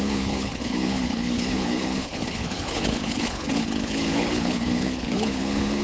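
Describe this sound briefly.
Enduro dirt bike engine running under way, heard close up from the rider's own bike. It holds steady revs for stretches, and its pitch rises and falls in between as the throttle opens and closes.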